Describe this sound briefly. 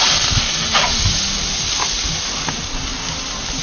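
Skewered liver and fat-tail fat (kurdyuk) sizzling over hot embers: a steady hiss with a few scattered crackles.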